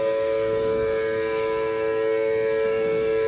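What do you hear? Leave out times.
Federal Signal Thunderbolt 1000T rotating outdoor warning siren sounding a steady tone at full pitch, the two-note chord of its 4/5-port chopper holding without rising or falling.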